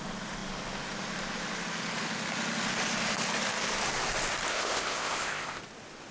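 BMW X3 SUV driving past on a gravel track: a steady engine hum under the crunch of tyres on gravel, which grows louder with a few stones popping, then drops away about five and a half seconds in as the car passes.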